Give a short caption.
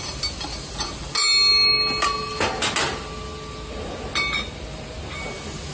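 Steel parts of a press's hopper and feed mechanism being handled: light clicks.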